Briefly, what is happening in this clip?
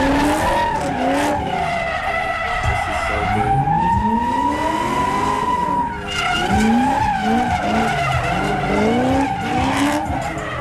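White fourth-generation Pontiac Firebird drifting. The engine revs climb and drop over and over while the rear tyres squeal in a long, wavering screech.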